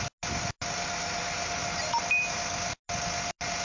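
A steady mechanical hum with a constant tone, like an idling engine, cut off by several brief dropouts in the recording. A short high ding sounds about two seconds in.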